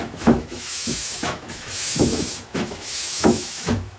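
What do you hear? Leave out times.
Fine stainless steel brush scrubbing along a ski's base in four short, scratchy strokes, with a pause after the first and a few light knocks between strokes. The brushing pulls old, dirty wax out of the base structure before waxing.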